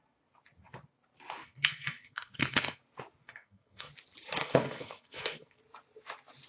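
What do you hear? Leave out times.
Plastic shrink wrap being torn off a trading card box and crinkled by hand, with the cardboard box being opened: irregular rustling, crackling and tearing in short spurts.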